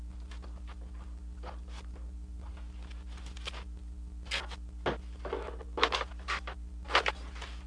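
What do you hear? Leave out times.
Light hand-handling noises from work on the kayak's coaming: scattered small clicks, taps and scrapes.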